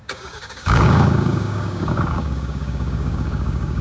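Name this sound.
car engine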